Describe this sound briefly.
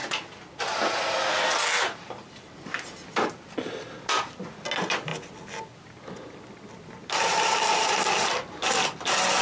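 Knocks and clicks of setting up.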